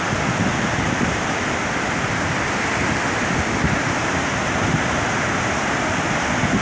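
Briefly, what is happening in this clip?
Steady rush of the Lien Khuong waterfall, a wide multi-stream fall running high with muddy floodwater.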